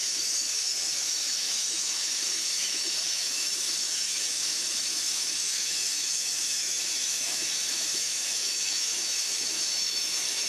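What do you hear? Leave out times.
Covered hopper cars of a freight train rolling past, their steel wheels on the rails making a steady high hiss with a faint rumble underneath.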